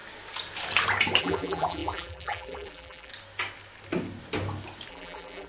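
Bathwater sloshing and splashing in irregular spurts as a hand lowers a submersible aquarium pump and its nozzle tube into a bathtub; busiest in the first few seconds, thinning out toward the end.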